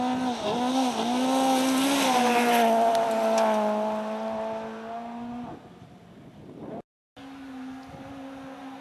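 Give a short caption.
Citroën C2 R2 rally car's four-cylinder engine revving hard on a gravel road as it approaches.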